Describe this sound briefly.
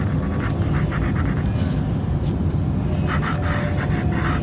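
A pencil sketching on sketchbook paper: intermittent light scratching strokes in short bursts, over a steady low background hum.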